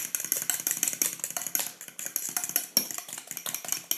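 A metal fork beating eggs and crème fraîche in a glass bowl: a quick, steady run of clinks and wet tapping as the fork strikes the glass several times a second.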